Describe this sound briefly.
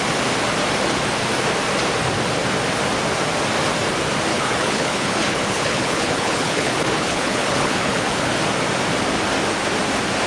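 Steady, even rushing noise of a fish processing line, with no rhythm and no change in level.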